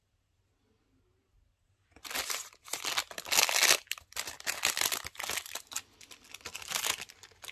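Plastic packaging crinkling and crackling in quick irregular handfuls as wrapped items are handled and unwrapped. It starts suddenly about two seconds in, after near silence, and keeps going.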